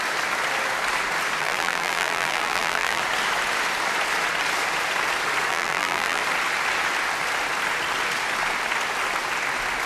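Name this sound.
audience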